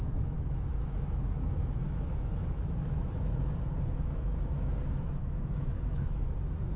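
Steady road and engine noise inside the cabin of a Ford Explorer cruising at highway speed, mostly low-pitched and unchanging.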